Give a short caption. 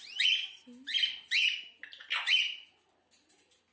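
Caged bird chirping.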